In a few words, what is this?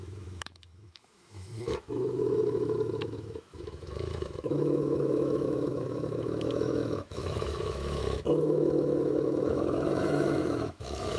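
dog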